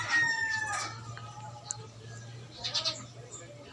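A drawn-out animal call trails off with a falling pitch in the first second, followed by a faint steady low hum with a few brief faint chirps.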